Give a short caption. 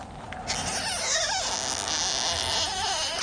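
Gloved hands working a repair tray in a spring-loaded battery press give a faint squeaky rubbing.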